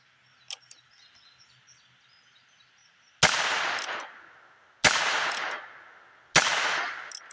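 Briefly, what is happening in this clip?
Single-action revolver firing six shots.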